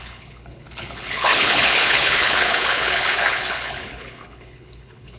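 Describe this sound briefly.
Two flushes of commercial flushometer toilets.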